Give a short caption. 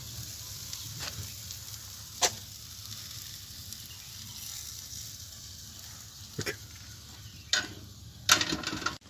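Hands working wet dough in a metal pot.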